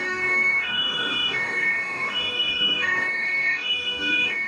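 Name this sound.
siren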